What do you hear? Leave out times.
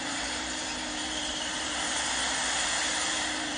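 Steady industrial noise of an induction furnace melt shop during scrap charging: a continuous rushing hiss with a steady hum, swelling and easing slowly, and a few dull low thumps. It is heard through a computer's playback.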